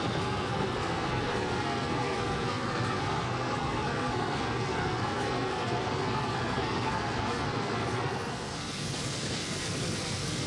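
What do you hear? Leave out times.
Steady drone of a fishing trawler's machinery, a constant hum with several steady tones.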